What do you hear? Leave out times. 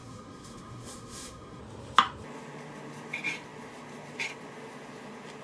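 A knife knocking against a wooden cutting board while slicing marshmallows.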